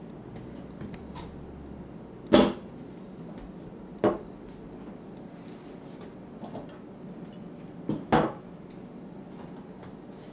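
Metal-framed miter saw knocking against a wooden tabletop as it is handled and set down: a sharp knock about two and a half seconds in, a lighter one a second and a half later, and a quick double knock about three-quarters of the way through.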